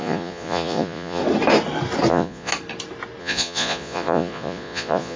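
Hammer tapping on the metal fitting that holds the blade at one end of a wooden frame saw. It gives a run of many sharp, unevenly spaced metallic knocks, the loudest a little over two seconds in.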